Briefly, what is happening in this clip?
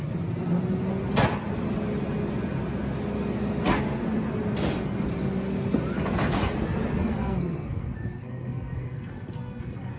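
Autocar ACX McNeilus rear-loader garbage truck's diesel engine running and revving up and down as the packer hydraulics cycle.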